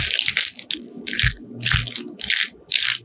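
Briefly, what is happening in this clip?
Spatula stirring a wet filling of corn kernels, shredded cheese and mayonnaise in a glass bowl.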